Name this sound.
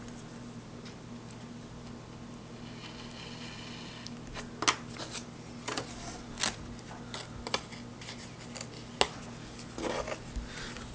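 razor blade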